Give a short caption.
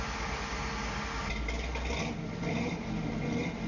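Carbureted 383 small-block V8 idling steadily while warming up, with a high-output SPAL electric radiator fan running alongside it. The fan is still running because it has not yet pulled the temperature down enough to cycle off.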